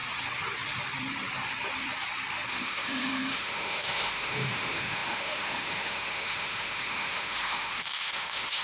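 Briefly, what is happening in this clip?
Eating sounds: chewing and wet mouth noises over a steady hiss.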